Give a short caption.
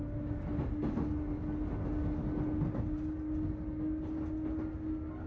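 Sotetsu New 7000 series electric train running, heard from on board: the whine of its early Hitachi GTO-VVVF inverter and traction motors climbs slowly as the train gathers speed, breaking off briefly a few times, over a steady rumble of wheels on rail. Rail joints click now and then.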